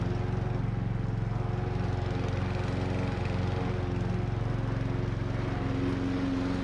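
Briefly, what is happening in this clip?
Old Hecht walk-behind lawn mower running steadily while cutting grass.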